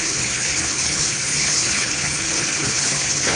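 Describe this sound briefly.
Onion-tomato masala sizzling in hot oil in a nonstick frying pan as it is stirred: a steady hiss. The masala is being fried down (bhunai) until cooked through.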